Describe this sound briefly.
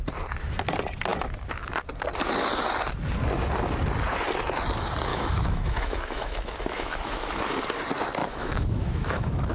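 Footsteps crunching on snow-covered lake ice, with a loaded fishing sled scraping along over the snow. Wind buffets the microphone with a low rumble.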